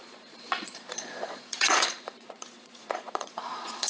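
Leather bridle being handled, its metal buckles and bit rings giving scattered light clinks and taps, with one sharper knock a little before two seconds in.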